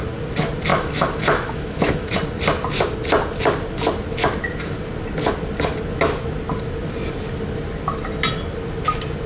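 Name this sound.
knife chopping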